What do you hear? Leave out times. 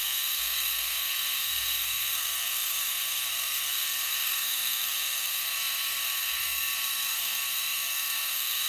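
Small brushed DC motor salvaged from a drill, spinning the magnet rotor of a washing-machine drain pump used as a generator.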